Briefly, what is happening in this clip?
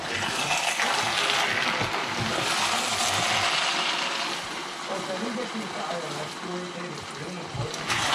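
Black glutinous rice in a coconut-milk and sugar syrup sizzling in a wok, stirred and turned with two wooden spatulas. The hiss rises and falls in waves. The rice is being stirred constantly to soak up the syrup and keep it from sticking.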